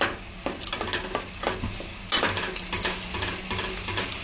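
A spatula stirring and scraping thick carrot halwa in a metal pressure cooker pot, with scattered knocks against the pot's side and bottom; the sharpest knock comes a little past halfway.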